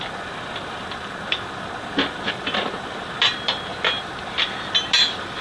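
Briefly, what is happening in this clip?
Light metal clicks and clacks of a Tomahawk pump shotgun being put back together by hand, as the fore end and barrel are worked onto the receiver. The clicks come at irregular intervals.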